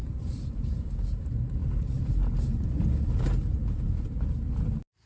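Car cabin noise while driving: a steady low rumble of tyres and engine. About five seconds in it cuts off abruptly to a much quieter steady low hum.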